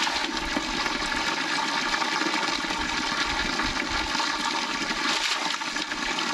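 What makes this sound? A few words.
water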